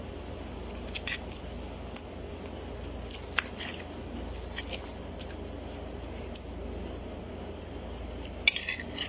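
Metal spoon clinking and scraping lightly on a ceramic plate while eating: a few faint scattered clicks, with a louder cluster of clinks near the end.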